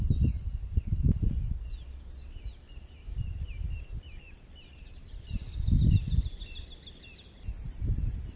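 Small birds chirping repeatedly, with a rapid trill about two-thirds of the way through, over low gusts of wind rumbling on the microphone.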